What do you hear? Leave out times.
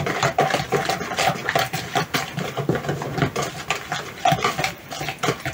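Flour sifting through a plastic sieve into a bowl of batter as a finger taps the sieve's side.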